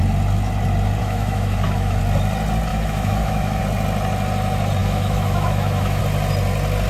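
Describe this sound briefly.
Heavy diesel engine of earthmoving machinery running steadily.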